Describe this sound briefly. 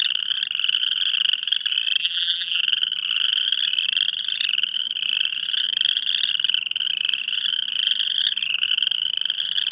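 A dense frog chorus: many frogs calling at once in short, high, overlapping calls that repeat without a break.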